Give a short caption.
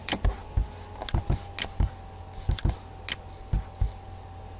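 Computer mouse clicking: irregular single clicks and quick double clicks throughout, over a faint steady electrical hum.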